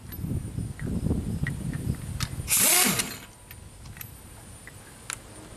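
Impact wrench on a car wheel's lug nut, one short burst about two and a half seconds in as it loosens the nut, its whine falling in pitch as it spins down. A few light clicks sound around it.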